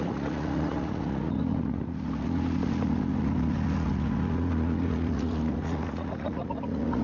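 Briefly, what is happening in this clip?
Motorboat engine running steadily under way.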